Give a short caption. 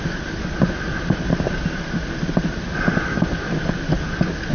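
Mountain bike ridden over a rough forest trail, heard from a head-mounted camera.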